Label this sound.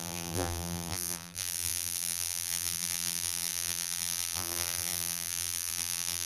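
spray gun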